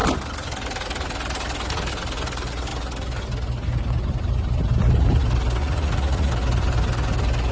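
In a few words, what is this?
diesel engine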